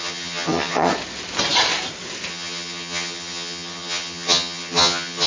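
Thin-sliced beef searing in a hot wok: a steady sizzle, with a spatula scraping and clacking against the wok several times as the meat is stirred and turned.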